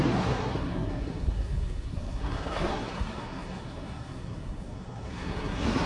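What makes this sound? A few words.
ocean waves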